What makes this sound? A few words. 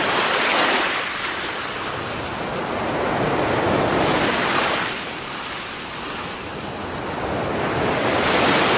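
waves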